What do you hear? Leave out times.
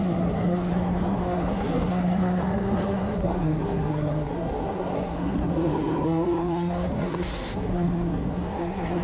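Supercar engine running under way, its note shifting up and down several times.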